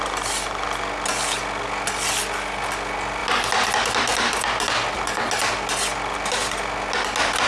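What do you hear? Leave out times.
Two steel spatulas chopping red dragon fruit into ice cream base on a stainless steel ice-cream-roll cold plate: quick metal taps and scrapes on the plate over the steady hum of the machine.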